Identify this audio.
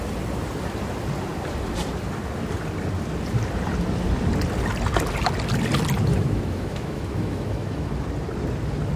Soundscapes > Nature
Waves and wind
Wind noise in Calanques National Park and waves.